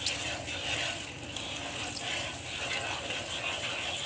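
Metal spatula scraping and stirring across the bottom of a non-stick pan through a thin milk, ghee and sugar mixture as the sugar dissolves; a steady, uneven scraping.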